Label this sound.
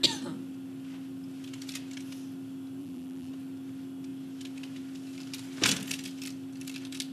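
cough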